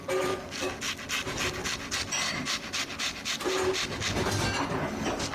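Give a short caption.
Fillet knife sawing back and forth between a walleye fillet's skin and flesh.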